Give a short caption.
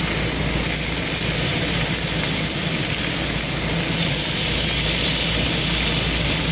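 Boneless chicken thighs sizzling steadily on a hot Blackstone 22-inch griddle as they are turned over with metal tongs, over a steady low rumble.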